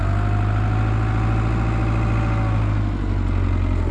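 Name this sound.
tractor engine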